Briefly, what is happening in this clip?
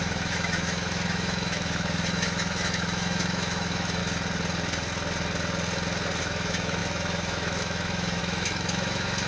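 A string of short knocks and rattles.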